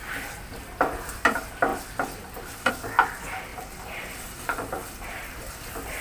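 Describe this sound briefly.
Potato batons sizzling steadily as they fry in hot mustard oil in a nonstick kadai.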